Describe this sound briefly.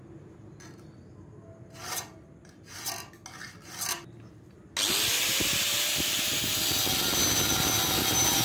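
Short scrapes and knocks of metal as a steel box bar is marked along a ruler and handled.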